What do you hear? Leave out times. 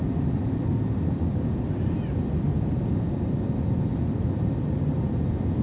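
Steady roar of jet engines and rushing air heard inside an Airbus A321neo cabin on approach, from its CFM LEAP-1A turbofans, with a steady low hum running through it.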